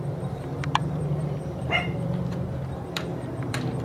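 Steady low drone of a single-engine propeller warplane flying overhead, with a dog barking twice, about one and two seconds in.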